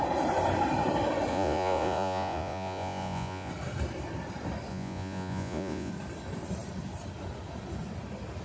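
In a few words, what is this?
freight train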